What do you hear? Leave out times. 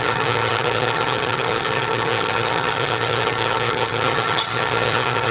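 Metal lathe running as it turns a bushing against a carbide-insert cutting tool.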